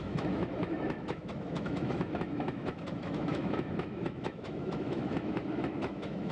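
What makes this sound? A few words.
diesel train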